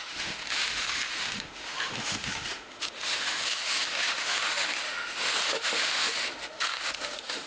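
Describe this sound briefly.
Dry vine cuttings and crumpled paper rustling and crackling as they are handled and packed into a metal grill box, with sharp snaps of twigs now and then.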